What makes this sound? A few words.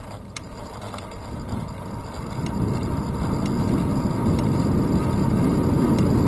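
wind noise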